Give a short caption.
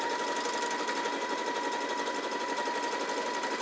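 Janome JW8100 computerized sewing machine sewing a wide zigzag.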